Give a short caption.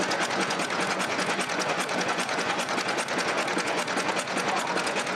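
Antique overhead-valve engine running steadily, its rocker arms and valve springs clattering in a fast, even rhythm.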